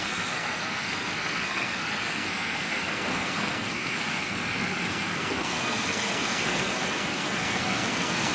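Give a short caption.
Automatic sawmill multi-saw line running as a log is fed through its band and circular saws on a chain conveyor: a steady, hissing machine noise that swells louder a few times.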